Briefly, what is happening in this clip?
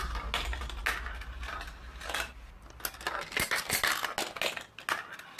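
Steel marbles clacking and rolling through a Gravitrax plastic marble run, with irregular sharp clicks as balls strike the magnetic cannons and track pieces.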